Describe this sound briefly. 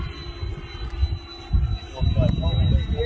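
Freewing Avanti S 80mm electric ducted-fan RC jet flying overhead, its fan heard as a faint whine, with wind buffeting the microphone.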